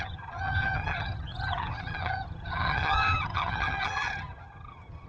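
Several common cranes calling: repeated clear, ringing calls overlapping one another, loudest a little past halfway and dying away about three-quarters of the way through. A low steady rumble of background noise sits underneath.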